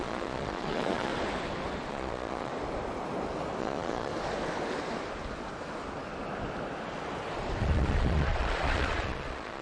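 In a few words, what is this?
wind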